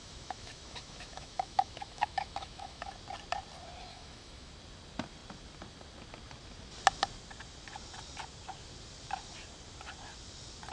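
Metal spoon clinking and scraping in a metal camp cup while stirring and spooning out cornmeal batter: a quick run of light ringing taps about one and a half seconds in, then scattered sharper clicks.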